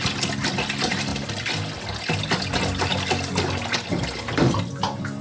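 Water pouring from a 1.5-litre bottle into a large aluminium pot of broth, a steady splashing stream into the liquid, with one louder knock about four and a half seconds in.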